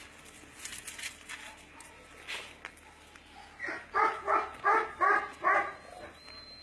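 A dog barking: a quick run of about six short barks near the middle, after a few faint knocks.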